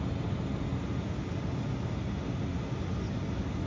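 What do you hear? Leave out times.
Steady engine and airflow noise inside an airliner cabin in flight, heavy in the low end and even throughout.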